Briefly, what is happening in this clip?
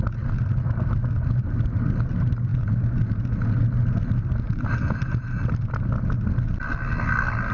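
Mountain bike riding over dirt track and forest singletrack: a steady low rumble of tyres and wind, with many small rattles and knocks as the bike jolts over bumps. A brief higher whirring rises over it now and then.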